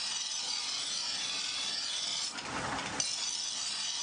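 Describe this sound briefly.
Steel sword blade ground against a spinning grinding wheel: a steady, high-pitched grinding hiss, with a few brief dips.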